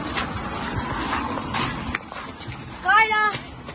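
Rough rustling and rumbling noise from people running with the camera, then about three seconds in a child's high-pitched wordless call lasting about half a second.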